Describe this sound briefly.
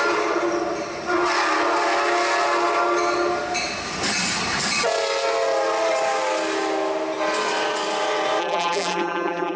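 EMD F59PHI passenger locomotive's air horn sounding two long, steady blasts.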